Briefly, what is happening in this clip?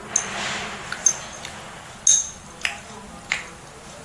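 Metal spoon clinking against a glass bowl of rasgullas a few times.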